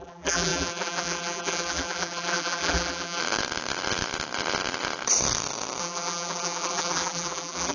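Wire-feed welder's arc crackling steadily while welding steel angle iron and square tubing. It strikes up sharply about half a second in and breaks off briefly near the end before starting again.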